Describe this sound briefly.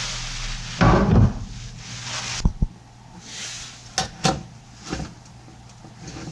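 Kitchen handling noises: a soft hiss.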